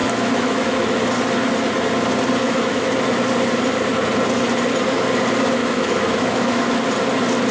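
Clausing metal lathe running at a steady speed with its lead screw disengaged, the spindle turning brass stock while a carbide-style tool takes a light, hand-fed facing cut on the end; a steady machine hum with several held pitches.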